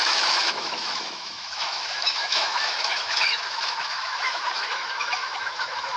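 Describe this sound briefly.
Din of a large flock of desi chickens: many overlapping clucks and calls over a dense rustling noise of the birds moving.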